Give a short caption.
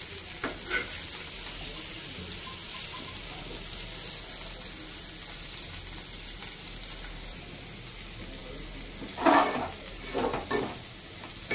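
Chicken drumsticks shallow-frying in hot oil in a pan, a steady sizzle.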